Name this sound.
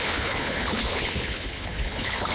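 ocean waves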